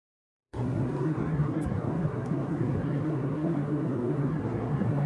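About a second of silence, then steady road and engine noise heard from inside a moving car.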